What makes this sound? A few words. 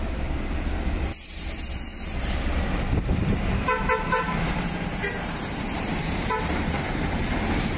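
truck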